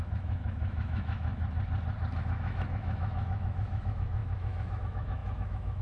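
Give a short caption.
Soviet 2TE10L two-section diesel locomotive passing slowly, its 10D100 two-stroke opposed-piston diesel engines making a steady low drone.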